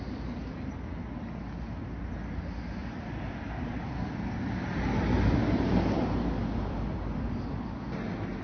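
Low outdoor rumble with a motor vehicle passing close by, loudest about five and a half seconds in.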